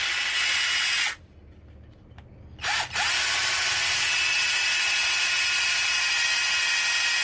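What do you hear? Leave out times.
Mikaso 12-volt cordless drill driver drilling through a block of wood with a twist bit, its motor whining steadily. It runs in separate trigger pulls: two short bursts.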